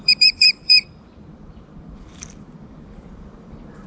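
A bird calling close by: four short, loud, high notes in quick succession within the first second, each dipping slightly in pitch at its end. A faint tick follows about two seconds later.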